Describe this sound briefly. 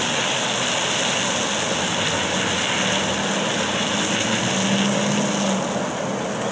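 Pot of water at a hard rolling boil over a burning Swedish torch log fire: a steady, faint hiss.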